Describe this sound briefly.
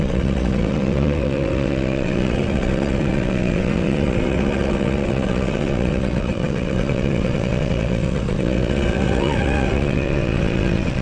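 Classic car engines running steadily, with an engine revved several times, its pitch rising and falling.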